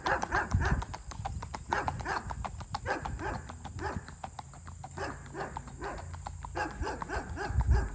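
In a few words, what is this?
horse hooves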